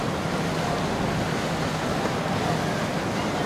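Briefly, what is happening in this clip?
Steady rush of water and wind with a low, even hum underneath, as from a boat moving on the water.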